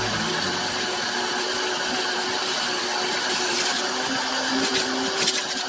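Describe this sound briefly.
Vacuum cleaner running steadily with a crevice tool on its hose, sucking dirt and sand from a pickup truck's rear carpet.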